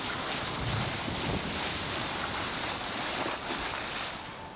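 Water rushing and splashing along a sailing yacht's hull as it moves through the water, with wind buffeting the microphone. The rush fades out near the end.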